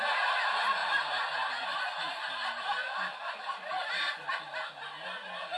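Sustained snickering laughter that goes on for about seven seconds and then cuts off.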